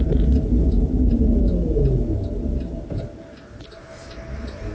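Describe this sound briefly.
Inside a moving car: road rumble with a whine that falls in pitch as the car slows to a stop.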